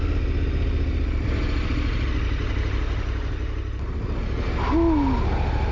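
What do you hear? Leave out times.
KTM 1290 Super Adventure R's V-twin engine running steadily at low revs while the bike is ridden off-road.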